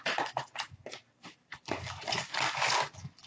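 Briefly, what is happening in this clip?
Cellophane wrapping, cardboard and foil trading-card packs crinkling and tearing in irregular bursts as a sealed hockey card box is unwrapped and its packs are pulled out and ripped open.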